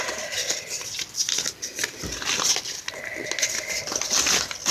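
Small paper slips being folded and creased by hand, with soft, irregular crinkling and rustling.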